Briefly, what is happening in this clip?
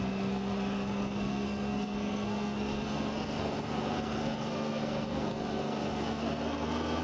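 Motorcycle engine running on the move.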